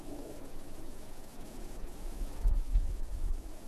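Wind buffeting the camera's microphone outdoors: a low rumble that swells about two and a half seconds in.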